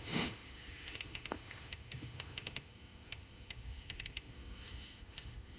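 A short rustle at the start, then faint, irregular light clicks and ticks scattered through the rest.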